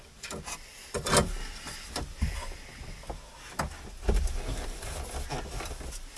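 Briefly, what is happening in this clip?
Scattered clicks, taps and light rattles of plastic and metal parts and wiring being handled and pushed into a vehicle dashboard, over a low rumble.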